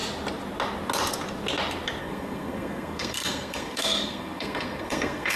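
Torque wrench tightening the YFZ 450R's axle carrier bolts to 18 foot-pounds: a string of sharp, irregularly spaced metallic clicks, some in quick clusters.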